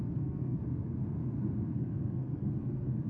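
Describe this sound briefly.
Steady low rumble inside the economy cabin of a Boeing 737 MAX 8 climbing after takeoff: the CFM LEAP-1B engines at climb power and the rush of air past the fuselage.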